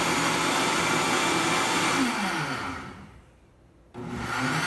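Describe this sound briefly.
Instant Pot Ace blender motor running its pulse-and-clean cycle on soapy water.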